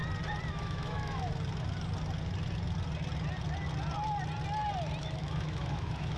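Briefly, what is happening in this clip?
Engines of several full-size demolition derby cars running together, a loud, steady low rumble with no pauses.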